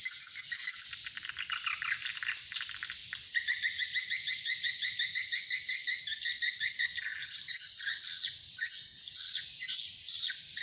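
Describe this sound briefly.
Swiftlet calls: dense, rapid trains of high chirps, played as a lure sound through horn speakers on the roof of a swiftlet house.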